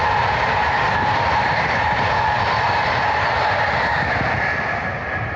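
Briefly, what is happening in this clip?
Two coupled ICE 3 high-speed trainsets passing at speed.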